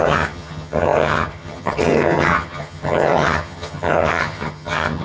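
Rhodesian Ridgeback growling and barking in rough play, in short bursts about once a second.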